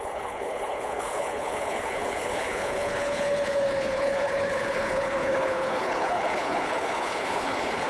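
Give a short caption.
Freight train with semi-trailers on pocket wagons passing close on a curve.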